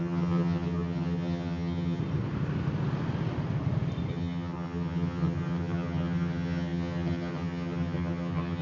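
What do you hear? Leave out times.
A vehicle engine running at a steady low hum, with road and traffic noise, while moving slowly through city traffic.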